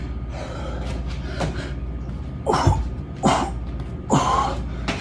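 A man breathing hard from exertion during burpee-style exercise reps, with three loud, forceful exhales in quick succession about halfway through.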